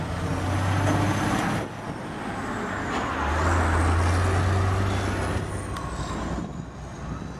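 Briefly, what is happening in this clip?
Diesel semi tractors hauling belly-dump gravel trailers pull past, their engines running under load and swelling and fading several times as trucks move through.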